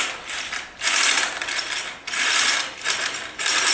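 Home-built Hebridean wind vane turret turning on its gear ring as the control line is pulled round its pulley: a rattling run of mechanical clicks in repeated surges about a second long.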